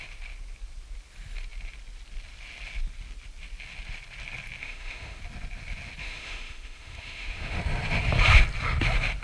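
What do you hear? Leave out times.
Wind rumbling on the microphone with water lapping against a small boat. The rumble grows louder.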